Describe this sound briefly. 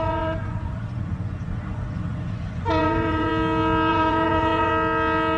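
ALCo diesel locomotive sounding its multi-tone horn over the engine's low rumble: a short blast.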